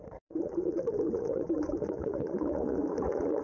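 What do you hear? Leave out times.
Muffled sound recorded underwater: a steady watery rush with low gurgles and sweeps from the swimmer's movement.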